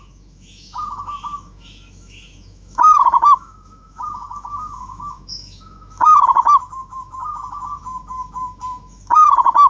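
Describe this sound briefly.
Zebra dove (perkutut) cooing.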